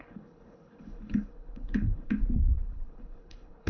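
Light clicks and taps of a screwdriver against a fishing reel's metal handle as the handle set screw is worked loose. One louder knock with a dull thud comes about two and a half seconds in, and a sharp click near the end.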